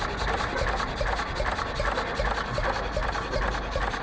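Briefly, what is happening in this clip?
A 1927 Reilstad single-cylinder engine running steadily at slow speed.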